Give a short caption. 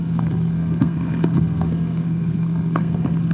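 Bernese mountain dog gnawing on a rolled chew: irregular clicks and scrapes of teeth on the chew, a few sharper than the rest, over a steady low hum.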